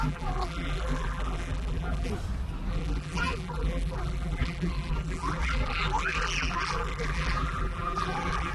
Luisenstädischer Kirchpark, Berlin - playground ambience
Luisenstädischer Kirchpark, Berlin, playground ambience on a autum Sunday afternoon
(Sony PCM D50, DPA4060)